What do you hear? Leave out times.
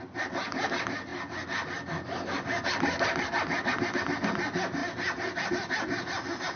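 Japanese pull saw cutting tenon cheeks in a small wooden block: quick, even strokes in three runs.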